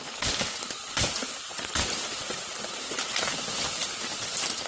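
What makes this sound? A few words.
breaking stems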